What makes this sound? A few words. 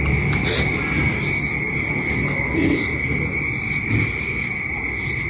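cricket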